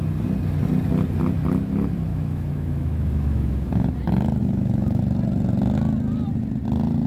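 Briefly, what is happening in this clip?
ATV engines running at riding speed, the nearest one's pitch rising and falling with the throttle.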